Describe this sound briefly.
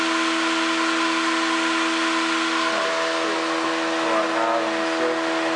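Homemade angle-magnet pulse motor, an SG-style design, running at steady speed: a constant whine made of several steady tones over a loud hiss.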